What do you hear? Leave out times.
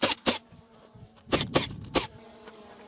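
Steady buzzing hum of a quadcopter drone's propellers.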